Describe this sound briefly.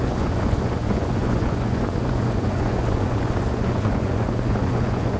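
Quadcopter drone's propellers and motors running steadily, picked up by its own onboard microphone: a constant low hum with a faint high whine over a rushing of air.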